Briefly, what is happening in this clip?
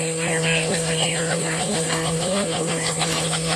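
Outdoor bush ambience.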